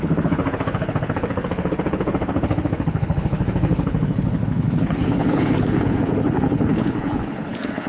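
Boeing CH-47 Chinook's tandem rotors beating in a fast, steady chop as the helicopter pulls up steeply at speed into a roller-coaster manoeuvre. The sound dips briefly near the end, then comes back.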